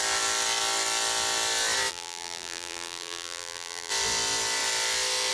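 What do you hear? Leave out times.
Corded electric dog grooming clippers with a #10 blade running steadily, a constant buzzing hum, as they shave the hair on a Shih Tzu's face.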